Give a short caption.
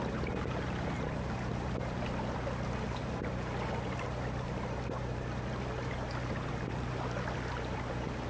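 Lake water lapping and trickling along the shore, a steady wash with scattered small clicks.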